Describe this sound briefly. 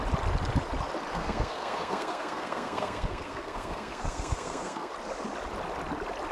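Shallow river running over a stony bed: a steady rush of water, with occasional low rumbles.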